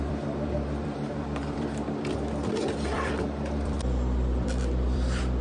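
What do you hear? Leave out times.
Cardboard packaging of a Hot Toys collector figure being handled as the box is opened: soft sliding and scraping as the inner box moves against its sleeve.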